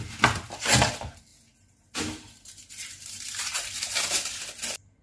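A paper packaging wrapper being torn open and crinkled by hand: crackly tearing for the first second and a half, a brief pause, then a longer stretch of crinkling that stops abruptly near the end.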